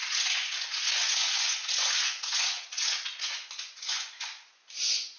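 A glass jar of sesame seeds worked by hand: a run of short, dry rasping strokes, about two or three a second, that stops just before the end.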